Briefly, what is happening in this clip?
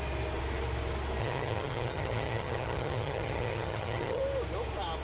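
John Deere 2210 compact tractor's three-cylinder diesel running steadily with the PTO engaged, driving the front-mount snowblower as it throws snow, heard from inside the cab.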